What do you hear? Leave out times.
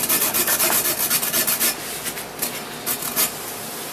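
A small green citrus is grated on a flat metal grater.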